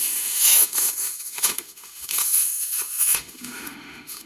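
Blue painter's tape being peeled and ripped off plastic card wrapping, with the plastic crinkling. There are several short sharp rips, the loudest about three-quarters of a second in.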